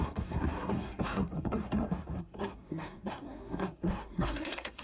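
Fingers rubbing and pressing a vinyl sticker down onto the drawer front of a Stanley rolling tool cart: faint, irregular scratchy rubbing with small taps.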